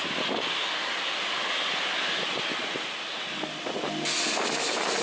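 Steady jet-engine noise from a twin-engine widebody airliner climbing away after takeoff. About four and a half seconds in it changes abruptly to louder, gusting wind buffeting the microphone over the steady hum of a taxiing Airbus A320neo's jet engines.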